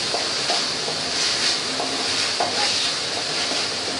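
Ground onion, ginger and garlic paste sizzling in hot oil in a nonstick kadai. A wooden spatula stirs it with soft scrapes about once a second. The paste is being sautéed until its raw smell cooks off.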